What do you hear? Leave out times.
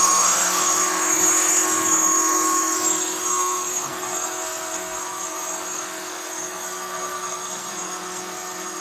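Small CNC router spindle running with a steady high whine as its 2 mm three-flute cutter mills letters into wood.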